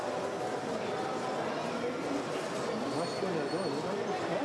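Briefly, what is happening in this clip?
Steady babble of many voices talking at once in a busy hall, with a few faint, thin high squeals now and then, likely from the moving model trains.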